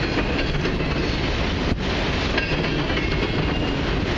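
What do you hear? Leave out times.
Loaded freight train of covered hopper cars rolling past with a steady rumble and the clickety-clack of wheels over rail joints.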